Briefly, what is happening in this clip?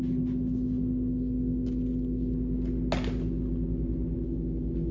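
A low, sustained droning horror score with a gong-like ring, its lowest tone pulsing slowly.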